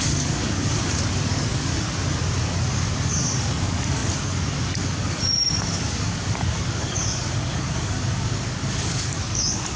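Steady low outdoor rumble, with short high chirps every couple of seconds and a few faint clicks.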